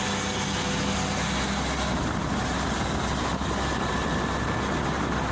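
Caterpillar diesel engine of an Ingersoll Rand portable air compressor running steadily: a constant deep hum under an even rush of noise.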